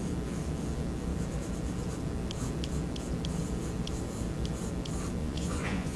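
Drawing pencil scratching on paper in a string of short, quick strokes as bone outlines are sketched, over a steady low room hum.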